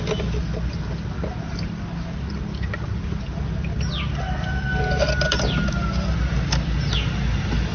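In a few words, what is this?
rooster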